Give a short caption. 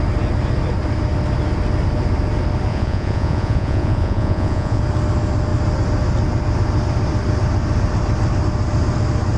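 Diesel shunting locomotive's engine running steadily close by, a deep rumble with a thin steady whine over it.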